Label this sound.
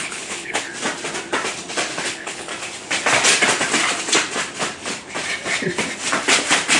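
dog paws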